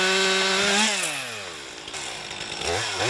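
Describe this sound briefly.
Stihl 362 two-stroke gas chainsaw.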